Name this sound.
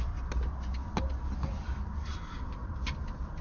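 footsteps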